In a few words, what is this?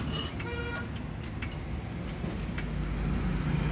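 car horn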